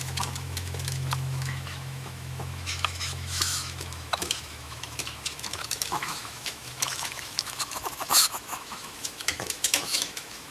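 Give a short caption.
Small dogs' claws clicking and pattering on a hardwood floor as they walk and scamper about, with scattered short ticks throughout.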